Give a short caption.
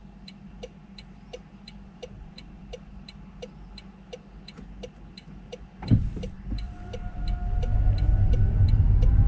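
A car's turn-signal indicator ticks steadily and rapidly inside the cabin over a faint low engine hum.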